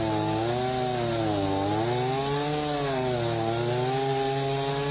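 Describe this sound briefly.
Chainsaw running under load, its pitch dipping and climbing back again and again as it cuts through wood.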